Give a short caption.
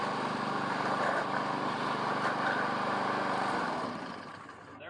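Four-stroke walk-behind push mower engine, pull-started.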